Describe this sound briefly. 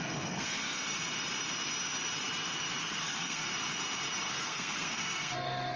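Fighter jet engines running loud, a steady high turbine whine over a rushing roar, broken into several stretches.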